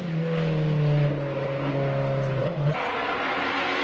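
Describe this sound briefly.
Racing car engines at full throttle on a hill climb course. First a saloon race car changes down through its gears with the pitch stepping lower.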